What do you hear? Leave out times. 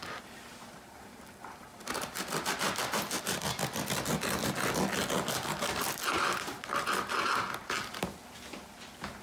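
Serrated bread knife sawing back and forth through a warm, freshly baked bread-machine loaf, in quick even strokes. The strokes come in two runs.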